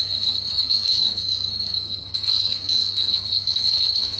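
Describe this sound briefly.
A high, steady, finely pulsing trill like a cricket chirping, with soft rustling and light clicks underneath.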